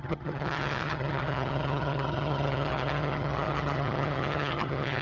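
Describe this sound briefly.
Motorcycle engine running steadily at low speed as the bike is ridden along, its exhaust beat an even, fast pulse.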